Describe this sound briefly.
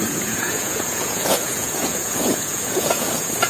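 Steady rush of flowing river water under a steady high hum.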